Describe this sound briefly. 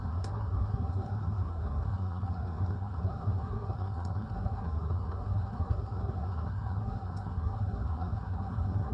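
Steady hum of a fume cupboard's extraction fan, together with the flame of a lit Bunsen burner, with a few faint ticks.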